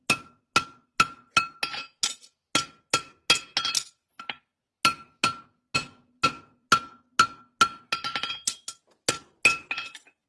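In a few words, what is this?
hammer on anvil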